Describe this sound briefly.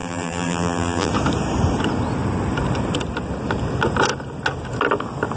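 Sharp clicks of handling an electric scooter over a steady outdoor background hiss.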